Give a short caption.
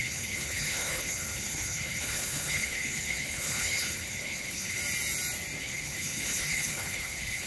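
A cat eating wet cat food chunks from a foam tray up close: wet chewing and smacking.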